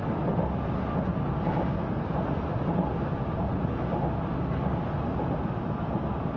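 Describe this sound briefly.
Seibu Railway electric commuter train running at speed, heard from inside the front car.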